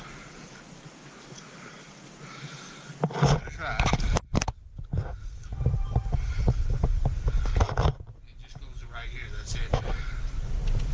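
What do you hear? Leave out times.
Camera handling noise.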